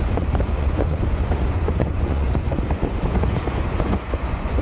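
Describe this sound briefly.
Steady deep rumble and road noise of a moving road vehicle, heard from inside it, with some wind on the microphone.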